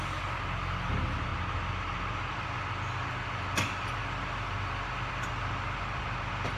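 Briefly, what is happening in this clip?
JCB wheel loader's diesel engine running steadily close by, heard from inside a vehicle's cab.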